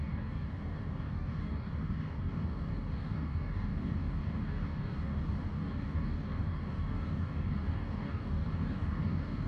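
Motorcycle running steadily at road speed, heard from the rider's seat: an even engine drone that does not rise or fall.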